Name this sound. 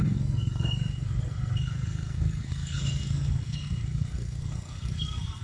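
engine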